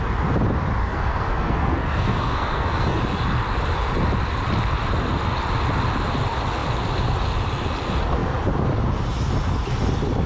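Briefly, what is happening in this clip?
Wind buffeting the microphone during a bicycle ride: a steady rumbling rush with no break.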